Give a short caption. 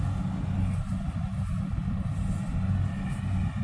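Rice combine harvester's engine running steadily a short way off, a low drone that does not change.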